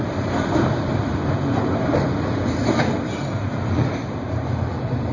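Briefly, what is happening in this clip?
Freight train of autorack cars rolling past at track level, wheels clacking over the rail joints over a steady rumble.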